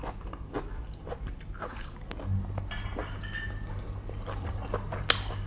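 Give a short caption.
A person chewing boiled pork intestines close to the microphone: irregular short wet mouth clicks and bites with pauses between them.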